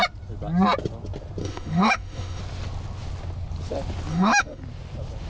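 Hand-blown Canada goose call sounding four short honks, each breaking sharply from a low note up to a high one; three come in quick succession and the fourth follows after a pause of about two seconds. The hunters are calling to Canada geese flying in toward the decoys.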